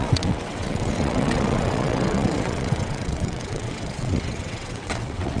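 Wind rumbling and buffeting on a handheld camera's microphone as it is carried along a street, with a few light clicks.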